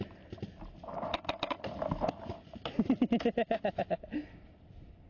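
A man laughing in a quick run of breathy "ha" pulses near the middle, with sharp clicks before and through it.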